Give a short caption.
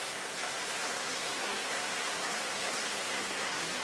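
Three-rail O-gauge model trains rolling on the track, a steady rushing roar of wheels on rail.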